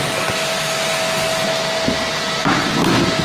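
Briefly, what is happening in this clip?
Arc welding with Polaris Maxi Shield Pro gas-shielded flux-cored wire on a dirty, cracked steel trailer tongue.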